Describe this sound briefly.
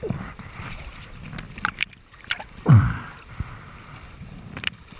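Rushing whitewater of a river standing wave heard from a camera at water level, with water splashing over the camera several times in loud, sudden gushes.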